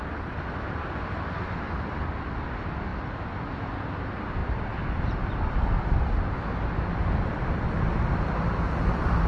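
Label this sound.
jet engine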